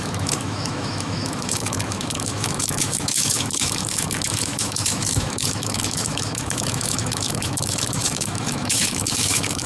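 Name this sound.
plastic wrapper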